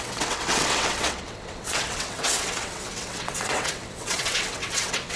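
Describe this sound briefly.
Kraft honeycomb paper wrap and a cardboard shipping box rustling and crinkling as a wrapped order is tucked in and the flaps are folded.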